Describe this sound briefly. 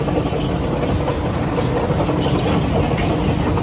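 Sugar beet pulp bagging machinery running: a belt conveyor feeding pulp into the bagging press hopper, with a steady mechanical hum and a few faint held tones.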